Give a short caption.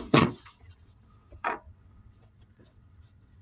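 Metal socket wrench on a long extension working panel bolts loose.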